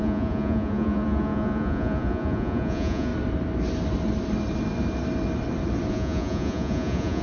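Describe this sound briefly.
CNC milling machine cutting a metal boat propeller blade under flood coolant: a steady spindle and cutting tone with the hiss of coolant spray.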